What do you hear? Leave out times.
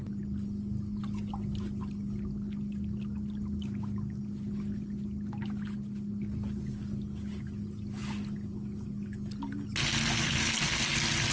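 A steady low hum with a few faint ticks and scrapes while fish pieces are pressed into flour.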